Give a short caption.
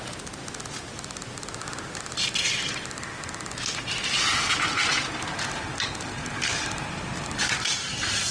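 A square of origami paper being folded by hand. It rustles and crinkles, with irregular sharp crackles as the folds are pressed and creased.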